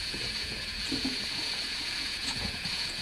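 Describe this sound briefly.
Steady high hiss.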